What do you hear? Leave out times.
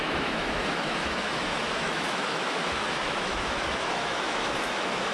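River rapids rushing steadily over rocks, a continuous white-water noise.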